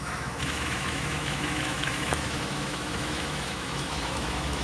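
Used frying oil with blended lemon pulp sizzling faintly in a pot as it starts to boil, the sizzle picking up about half a second in. A few small clicks are mixed in.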